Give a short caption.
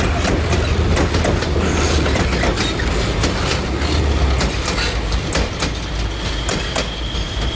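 Freight train of open coal wagons rolling past, wheels clicking over rail joints over a low rumble.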